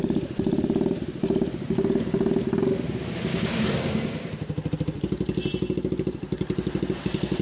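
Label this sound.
motorcycle exhaust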